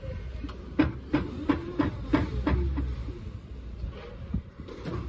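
Rhythmic mechanical clicking, about three sharp clicks a second with a short pitched ring on each, fading after about three seconds.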